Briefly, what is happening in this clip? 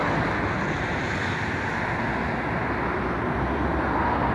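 Road traffic: a steady hum of cars with vehicles swelling past one after another.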